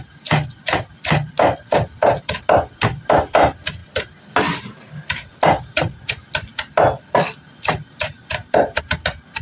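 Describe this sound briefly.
Broad-bladed knife chopping roasted red peppers on a wooden cutting board.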